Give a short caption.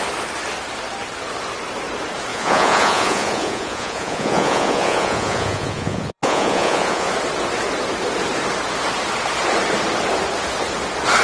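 Ocean surf.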